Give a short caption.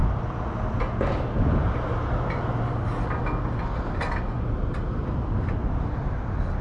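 Scattered light knocks and clinks of sheet-metal brackets and panels of a rooftop AC unit being handled, over a steady low rumble.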